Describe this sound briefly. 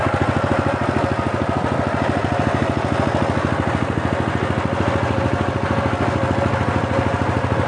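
Single-cylinder diesel engine of a two-wheel power tiller running steadily with a fast, even clatter as the tiller works across ploughed soil.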